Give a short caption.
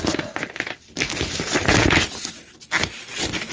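Paper pamphlet pages that are stuck together being peeled apart and handled: crinkling and light tearing in irregular bursts with short pauses between.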